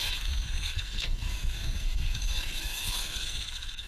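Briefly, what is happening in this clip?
ARRMA Siren 6s BLX brushless 1/10 4WD RC truck driving over loose gravel, its tyres crunching through the stones in a steady gritty hiss.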